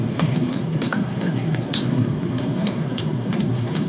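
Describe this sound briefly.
Gloved hands stretching and tying a rubber band tourniquet around an upper arm: faint rustling with a few small sharp snaps and clicks.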